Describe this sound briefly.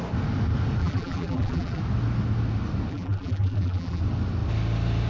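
2024 Porsche Cayenne's engine and exhaust running as the SUV drives on the road, with a steady engine note and slight rises in pitch.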